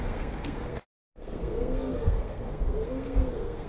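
A pigeon cooing in repeated short phrases, three of them about a second apart, each rising and falling, over a steady low rumble of wind on the microphone. The sound drops out briefly about a second in.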